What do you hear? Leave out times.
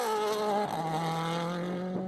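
Mini rally car's engine revving hard as it approaches on a dirt track and passes close by.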